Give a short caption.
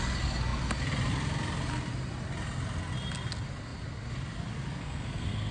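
Large curved knife chopping into the tough husks of palmyra palm fruits (ice apples).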